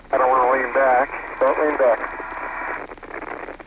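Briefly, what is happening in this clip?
Spacewalk radio chatter: voices squeezed into a thin, narrow-band radio sound with a hiss behind them, coming in several louder bursts.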